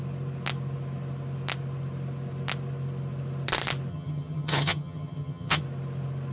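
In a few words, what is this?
ticking soundtrack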